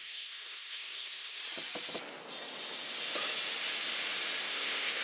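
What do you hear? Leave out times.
Compressed air hissing steadily from an air-hose blow gun pushed into a chain of plastic water bottles.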